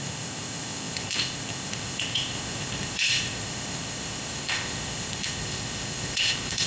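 Scattered sharp metallic clicks from a torque wrench and socket worked on the load bolts of a Ford Racing differential girdle as they are torqued to 5 foot-pounds. There are about eight clicks, some in quick pairs, and the loudest comes about two and a half seconds in.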